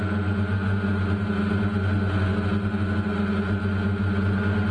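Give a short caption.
DJI Phantom quadcopter's electric motors and propellers whining steadily, heard up close from the GoPro mounted on the drone, the pitch wavering slightly as it flies.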